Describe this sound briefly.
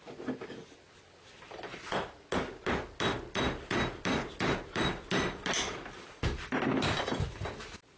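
Bench work on a Citroën DS rear engine mount in a vise.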